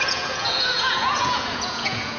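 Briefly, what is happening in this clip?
Basketball game on an indoor hardwood court: a ball bouncing repeatedly, with players' voices calling out, echoing in a large hall.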